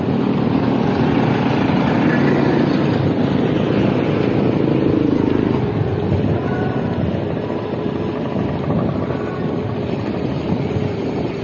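Wind rushing over the microphone of a camera on a moving road bike, with a steady low rumble from the tyres and road. It eases a little about halfway through.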